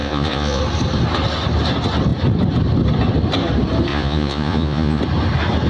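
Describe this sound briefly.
Hitachi hydraulic excavator's diesel engine running steadily under load while it works, with a steady low hum and a few knocks and rattles from the bucket and soil.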